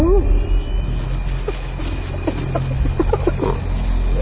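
Spotted hyena's whoop, the long-range call that can carry up to 5 km, rising in pitch and ending about half a second in. From about a second and a half on come several short rising calls, over steady insect chirring.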